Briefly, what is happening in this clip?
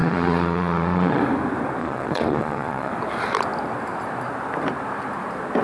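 Road traffic passing.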